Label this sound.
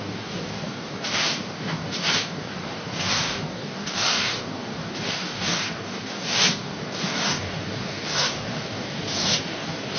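digging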